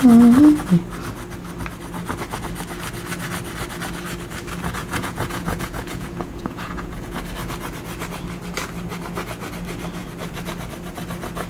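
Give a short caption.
Oil pastel scribbling on lined notebook paper.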